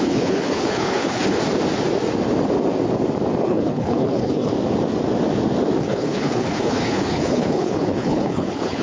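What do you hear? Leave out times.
Ocean surf breaking close to shore: a steady, unbroken wash of wave noise.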